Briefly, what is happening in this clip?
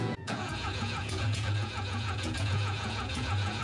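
Rebuilt Volvo B20 four-cylinder engine with SU carburettors starting and running at its first start, heard from under the car.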